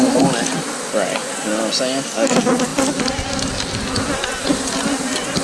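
Honeybees buzzing around an opened hive, many overlapping wavering buzz tones as bees fly close by, with a few light knocks.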